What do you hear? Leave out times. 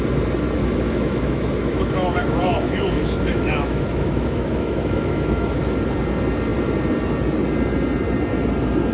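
Mr. Heater Contractor Series 125,000 BTU/hr forced-air torpedo heater switched on: a couple of clicks.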